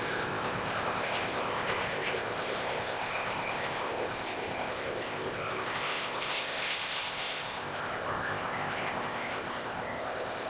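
Jet airliner engines running at a steady level: a loud, even rush with a faint high whine laid over it.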